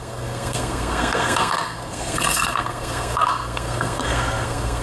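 Small Orange Pi Zero single-board computers being handled and set down on a desk. They make light, irregular clicks and clatters, about eight sharp taps over a few seconds, over a steady low hum.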